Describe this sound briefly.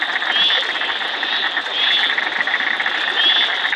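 A chorus of frogs calling from floodwater.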